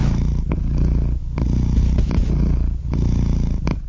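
Domestic cat purring: a steady low rumble that swells and eases with each breath, about one breath a second.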